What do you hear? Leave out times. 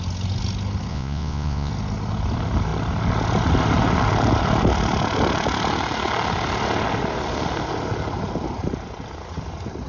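Cessna 182 Skylane's six-cylinder Continental O-470 engine and propeller running at low power as the plane rolls past on the ground.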